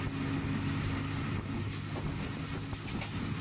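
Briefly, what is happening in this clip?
Diesel engine of a ZCU 20 (GE U20C) diesel-electric locomotive running with a steady, deep drone, heard close up over the rumble and hiss of the moving train.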